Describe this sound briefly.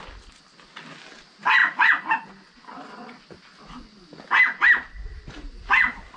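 A dog barking repeatedly: about eight short, high-pitched barks, several coming in quick pairs.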